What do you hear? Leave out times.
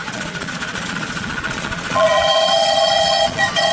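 Miniature steam locomotive's whistle.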